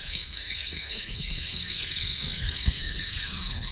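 Spinning reel's drag buzzing steadily at a high pitch as a hooked tarpon pulls line off it.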